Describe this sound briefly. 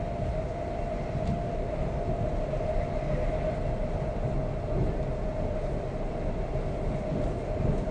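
Inside a passenger car of an ED4M electric multiple unit running at speed: a steady low rumble from the wheels and running gear, with a steady mid-pitched whine over it.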